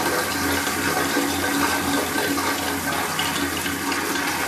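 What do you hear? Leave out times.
A 1950s "Standard" Expello wall urinal flushing: a short click.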